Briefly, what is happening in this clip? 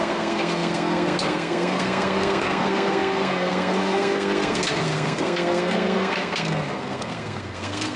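Folk-race car's engine heard from on board, revving hard and dropping back at each gear change several times over.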